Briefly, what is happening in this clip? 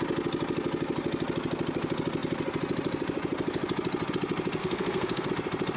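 Mini bike's small single-cylinder four-stroke engine with a straight-pipe header, running loud and rapid-firing with small rises and dips in pace.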